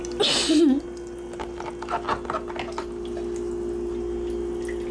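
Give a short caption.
Toy kitchen sink play set running, its faucet pump giving a steady low hum while water trickles. Small stainless-steel toy pots and bowls clink and splash as they are washed.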